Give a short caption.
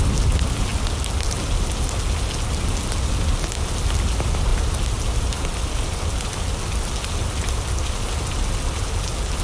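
Steady rain ambience, a dense hiss of rain falling on a surface.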